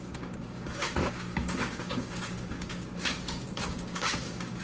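Soft, scattered pats and scrapes of raw biscuit-dough pieces being scooped by hand and pushed off a plastic cutting board into a bowl.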